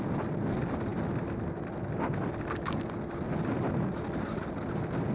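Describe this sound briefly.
Wind buffeting the microphone over the running noise of a Superpedestrian electric scooter on tarmac, with frequent short rattles and knocks as it rides over small bumps.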